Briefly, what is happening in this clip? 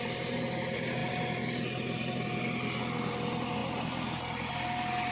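JCB backhoe loader's diesel engine running steadily close by, with a steady whine over it.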